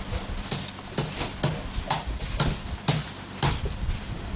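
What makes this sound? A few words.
kitchen utensils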